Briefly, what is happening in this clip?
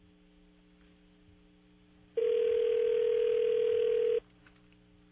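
Telephone ringback tone heard over the line as an outgoing call rings unanswered.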